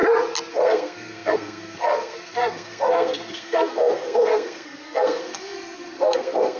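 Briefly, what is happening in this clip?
A Kangal (Anatolian shepherd dog) barking repeatedly and aggressively at a drone hovering overhead, over the drone's steady propeller hum.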